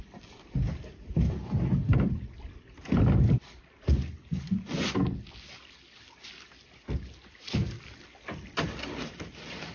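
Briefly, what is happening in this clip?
A canoe being handled on the shore: the hull is flipped over and set down with a series of thuds and knocks.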